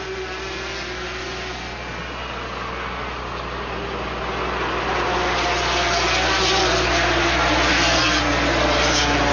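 500cc two-stroke Grand Prix racing motorcycles running at high revs on track, the engine note getting louder about halfway through as the bikes come closer. A steady low hum sits underneath.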